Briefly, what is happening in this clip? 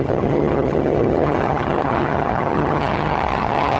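Wind buffeting the microphone of a moving vehicle travelling along a road, with a steady low rumble of road and engine noise underneath.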